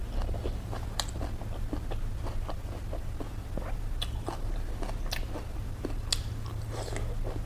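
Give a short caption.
A person chewing and crunching a mouthful of food close to the microphone, with raw leafy greens among it, and a dense run of small wet mouth clicks and smacks.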